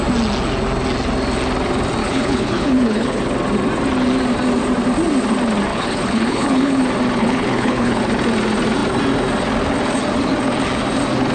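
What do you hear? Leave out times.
Military helicopter hovering low overhead: a loud, steady beat of rotor blades and whine of turbines.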